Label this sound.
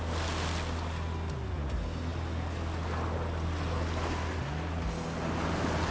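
ocean waves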